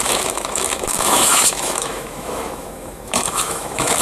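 A thin clear plastic bag of model-kit sprues crinkling and rustling in irregular bursts as it is slit open and spread flat by hand, with a couple of sharp clicks.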